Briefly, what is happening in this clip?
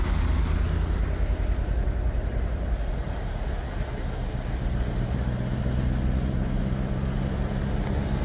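Lowered Chevy S-10 and GMC S-15 pickups and an S-10 Blazer driving past one after another, their engines and exhausts running at low speed.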